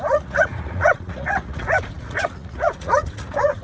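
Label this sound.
dog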